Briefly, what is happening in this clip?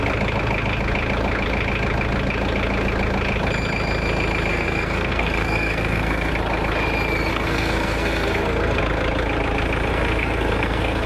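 Kioti compact tractor's diesel engine running steadily at low revs.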